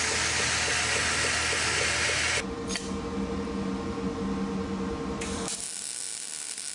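Metal shop work sounds cut together in quick succession: a dense mechanical noise with a low hum, then a small motor running at a steady pitch for about three seconds, then a welding arc crackling for about a second near the end.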